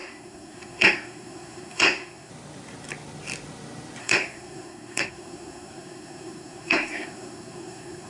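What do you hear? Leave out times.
Kitchen knife chopping vegetables on a plastic cutting board.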